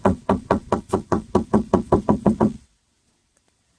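Rapid, even knocking on a door, about five knocks a second for nearly three seconds, then it stops.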